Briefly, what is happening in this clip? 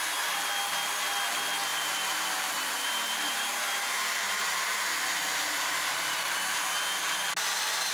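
Small electric rotary tool spinning at high speed with an abrasive point against a metal vase, a steady high whine over grinding hiss.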